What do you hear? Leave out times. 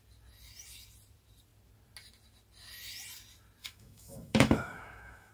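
Steel blade of a Case Trapper pocketknife drawn along the honing rod of a Work Sharp Field Sharpener: a few faint scraping strokes.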